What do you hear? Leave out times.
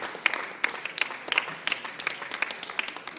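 Crowd applauding.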